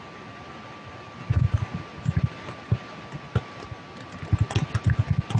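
Typing on a computer keyboard: quick, irregular runs of keystrokes that start about one and a half seconds in, pause briefly, then pick up again.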